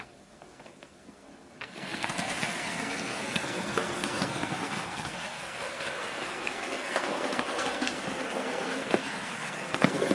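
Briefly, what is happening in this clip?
Brass HO-scale Tenshodo 4-6-4 Hudson model steam locomotive running on track, its Canon EN-22 motor and gearing whirring with quick small clicks from the wheels on the rails.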